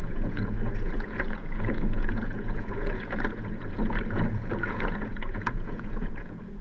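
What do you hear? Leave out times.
Nelo Vanquish 3 sprint racing kayak paddled hard: water rushing along the hull, with the splash and pull of each paddle stroke giving repeated surges.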